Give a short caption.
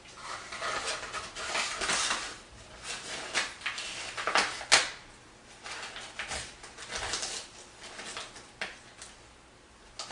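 Dog rummaging through garbage strewn across a tile floor: paper and wrappers rustling and crinkling, with scattered clicks and knocks from cups and litter being pushed about.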